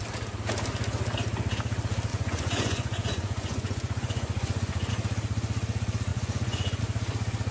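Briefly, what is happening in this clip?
Motorcycle tricycle's engine running steadily at road speed, with the body rattling and clattering over the road.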